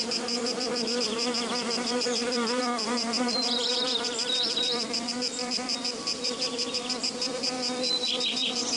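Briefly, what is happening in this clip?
Many honeybees buzzing together in a steady, pulsing drone, with a high, fast, even trill above it. A few short chirps rise out of it late on.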